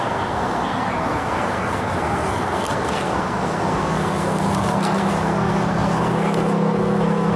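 Helle Temagami knife's laminated steel blade shaving thin feather curls off a wooden stick. From about four seconds in, a low steady engine hum from a distant vehicle grows a little louder and becomes the loudest sound.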